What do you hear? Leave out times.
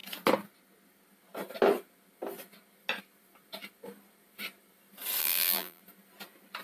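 Mustard seeds frying in hot oil in a pan, starting to splutter: scattered faint crackles and pops.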